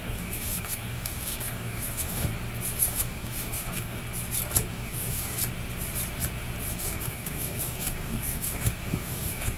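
Stiff paper index cards being flipped through one by one and slid across each other: a run of short papery flicks and rustles over a steady low hum.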